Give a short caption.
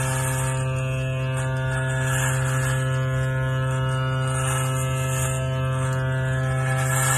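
Wahl electric hair clipper switched on and buzzing steadily, with about six bursts of higher hiss as the blade is drawn through short hair against the scalp.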